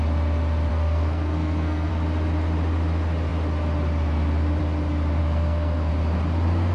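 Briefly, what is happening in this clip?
A Kubota mini excavator's engine idles briefly.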